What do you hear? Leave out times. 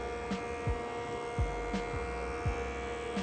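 Jointer running with a steady motor hum and whine while a red oak board is fed across it by hand.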